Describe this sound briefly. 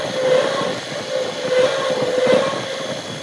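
Wood lathe running while a drill bit in a chuck bores into a spinning wooden cup blank, a steady hum with a pulsing grind.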